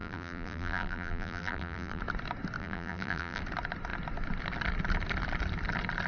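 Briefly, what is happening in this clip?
Rain pattering close to the microphone in irregular taps, over the steady rush of a stream in spate.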